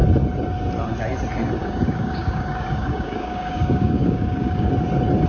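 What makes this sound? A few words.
vehicle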